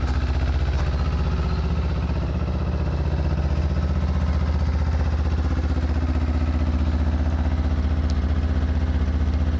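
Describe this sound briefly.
QJMOTOR SRT 700's parallel-twin engine being started on a freshly fitted lithium battery: a brief whir as the ignition comes on.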